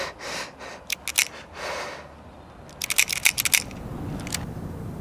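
A few heavy breaths, then a revolver clicking as it is dry-fired, the hammer falling without a shot. There are two clicks about a second in, a quick run of about five clicks around three seconds in, and one last click near four and a half seconds.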